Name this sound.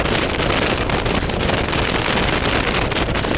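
wind noise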